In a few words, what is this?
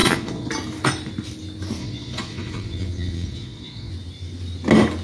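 tyre lever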